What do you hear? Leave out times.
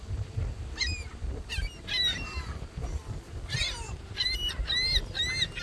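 Gulls calling: scattered short calls with rising and falling pitch.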